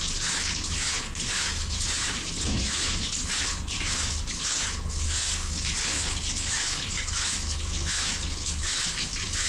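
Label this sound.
scrubbing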